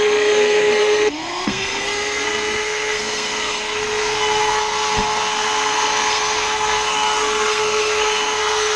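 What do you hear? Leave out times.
A handheld Oshotto car vacuum cleaner runs steadily with a motor whine and rushing air as its nozzle sucks dirt from the car's floor carpet.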